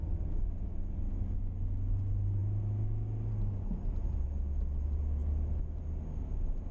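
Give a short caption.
Car driving: steady engine and road rumble, with the engine note rising and falling several times.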